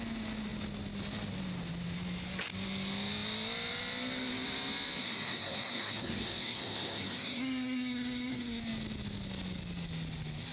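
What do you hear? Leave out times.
Suzuki GSX-R1000 L6's inline-four engine at full throttle on a circuit lap, recorded from a camera on the bike's fairing.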